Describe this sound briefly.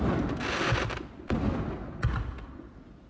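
Consumer firework cakes going off: a string of sharp launch shots and aerial bursts, with a trailing hiss after the bursts.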